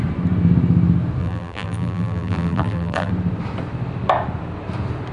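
Yamaha 15 hp outboard motor running steadily, with three sharp clicks in the middle.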